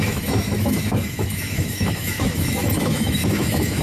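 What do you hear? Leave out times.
Horse-drawn sleigh on the move: horses' hooves clip-clopping on a packed-snow track in a quick, uneven run of knocks, with the steady rattle and rush of the sleigh underneath.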